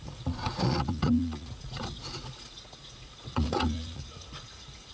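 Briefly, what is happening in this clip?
Sharp knocks and water slaps on a small fishing boat at sea, about half a dozen spread out.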